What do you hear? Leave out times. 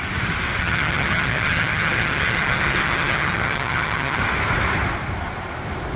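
Ocean surf breaking and washing up a pebble beach.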